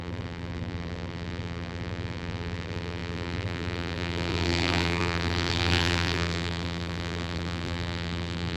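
Street traffic noise: a steady motor-vehicle rumble, with a vehicle passing close and loud about four and a half to six and a half seconds in. The sound cuts off abruptly near the end.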